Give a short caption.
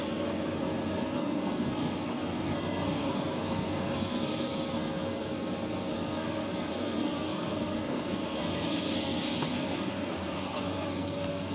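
Tata Hitachi hydraulic excavator's diesel engine running under load with a steady whine while it digs and swings to load coal into a truck.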